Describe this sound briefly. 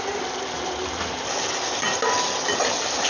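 Onion-tomato masala sizzling in a pan.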